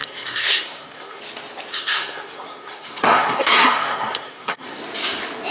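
Irregular knocks and clatters, a handful of short hits, with the loudest two close together a little past halfway.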